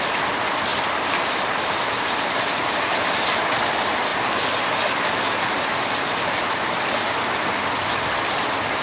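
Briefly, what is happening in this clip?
Steady rain pouring down in a thunderstorm: an even hiss of rain on the ground and street, with a few louder drip ticks scattered through it.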